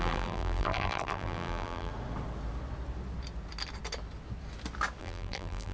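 Metal parts of a Bosch starter motor clicking and clinking as the pinion engaging fork is fitted and aligned by hand. A quick cluster of sharp clicks comes about half a second in, then a few lighter clicks further on.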